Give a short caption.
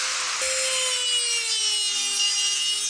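Electric grinders with thin cut-off discs cutting steel: a steady high motor whine under a dense grinding hiss.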